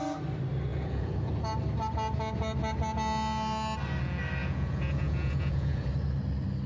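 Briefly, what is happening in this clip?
Diesel semi-truck tractors running past one after another, with truck air horn blasts over the engine noise.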